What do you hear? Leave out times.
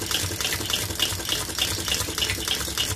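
Large Tarot Stirling engine turning a vintage Empire water pump by belt, running on leftover heat with the flame removed and just starting to slow down. Water from the pump splashes steadily into its tray.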